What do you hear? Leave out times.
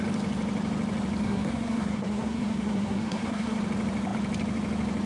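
A small fishing boat's outboard motor idling with a steady low hum.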